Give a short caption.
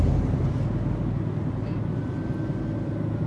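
Steady engine and road noise heard inside a moving car's cabin.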